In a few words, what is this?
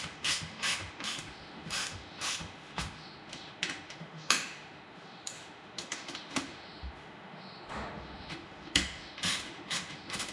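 ratchet wrench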